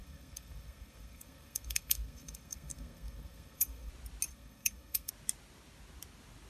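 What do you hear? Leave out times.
Metal rings handled in the fingers, clicking and clinking against each other and against long fingernails in scattered sharp clicks.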